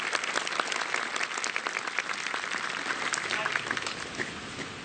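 Audience applauding, thinning out and fading near the end.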